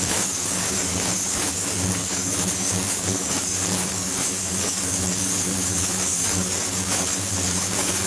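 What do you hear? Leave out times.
Ultrasonic tank running, its water cavitating and churning: a steady, dense hiss with a thin high whine above it and a low buzzing hum beneath.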